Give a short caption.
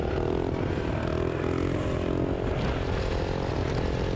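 Performance mini bike's small engine running continuously while being ridden, its note rising and falling with the throttle.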